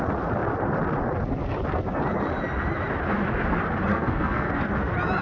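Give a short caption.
Steel roller coaster train running at speed on its track, a steady rumble under heavy wind rushing across the microphone.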